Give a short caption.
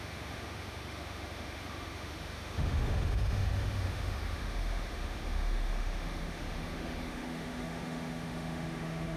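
Ocean surf washing in under the low drone of a helicopter overhead.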